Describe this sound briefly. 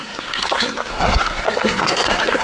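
Water splashing and sloshing with many small splashes, as a hooked rainbow trout thrashes in shallow water and is brought into a landing net.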